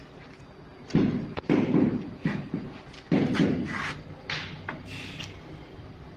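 Large ceramic floor tiles knocking and clattering against each other as they are lifted from a stack and handled. The loudest clacks come about one to three and a half seconds in, with lighter knocks up to about five seconds in.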